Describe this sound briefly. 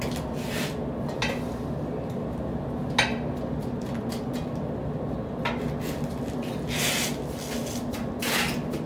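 Steel trowel scraping mortar and tapping on glass blocks as the blocks are set in mortar.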